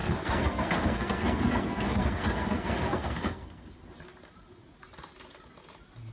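Front-loading washing machine on a delicates cycle, its drum turning and sloshing the wet clothes with irregular soft knocks, then stopping about three and a half seconds in.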